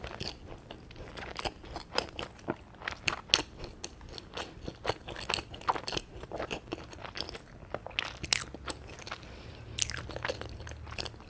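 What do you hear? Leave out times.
Close-miked chewing and biting of a bread sandwich with lettuce: soft wet chewing broken by frequent sharp crunches and mouth clicks, a few of them louder.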